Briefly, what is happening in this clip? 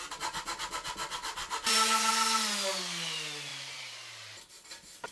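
Hand file rasping on wood in quick, even strokes, trimming tapered wooden bungs flush with a cabinet face.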